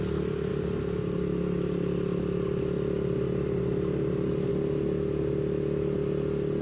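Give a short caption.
Small motorcycle's engine running steadily at cruising speed while riding.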